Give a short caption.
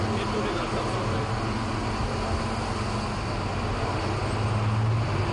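Mercedes-Benz city bus running in a factory hall.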